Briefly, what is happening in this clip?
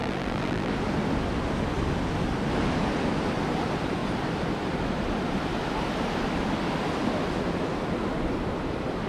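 Ocean surf breaking continuously on a beach.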